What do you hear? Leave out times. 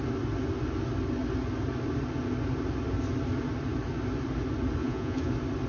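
Steady machine hum with a low rumble, unchanging throughout.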